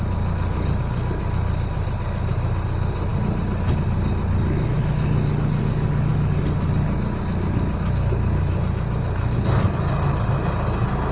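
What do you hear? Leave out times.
Boat engine idling with a steady low rumble, a faint high tone running steadily above it.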